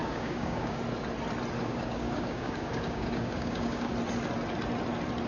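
Steady rushing ambience of a Shinkansen station platform, with a low steady hum running through it.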